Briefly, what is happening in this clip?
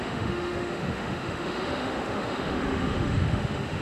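Concrete mixer truck's diesel engine running steadily with a low rumble as the truck reverses.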